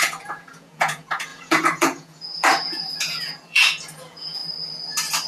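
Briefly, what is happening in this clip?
Light clicks and knocks of kitchen items being handled and set down on a counter, several sharp taps in quick succession.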